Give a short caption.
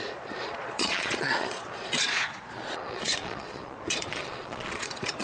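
A hand tiller's metal tines scraping and crunching through hard, rocky clay soil and tearing at roots, with irregular sharp clicks and scrapes.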